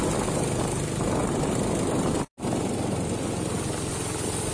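Underbone motorbike's single-cylinder engine running at low speed through shallow floodwater, with a steady hiss of the tyres through the water. The sound breaks off for an instant just past halfway.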